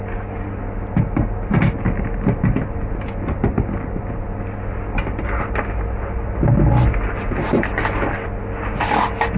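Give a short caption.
Scattered clicks, knocks and plastic rustling as a camcorder is handled and fixed onto a tripod.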